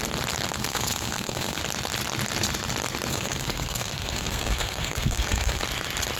Soundscapes > Nature
RAINClth-CU On Umbrella Nicholas Judy TDC
Raining under an umbrella.
rain, under, umbrella